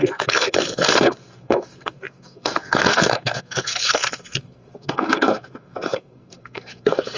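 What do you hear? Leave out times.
Foil-wrapped trading card packs and stacks of cards handled on a table.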